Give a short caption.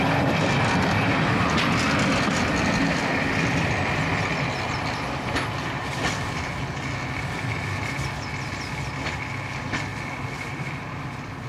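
Train of passenger coaches rolling past close by, with wheels clicking over the rail joints.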